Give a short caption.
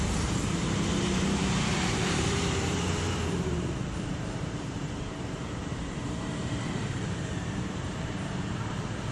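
Road traffic.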